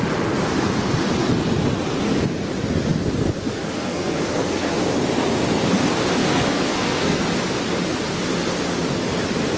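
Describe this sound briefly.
Steady rush of ocean surf with wind buffeting the microphone.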